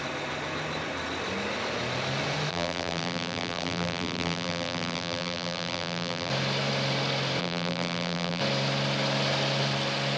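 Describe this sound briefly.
Diesel pickup trucks pulling a sled under full load, engines held at high revs while struggling for traction.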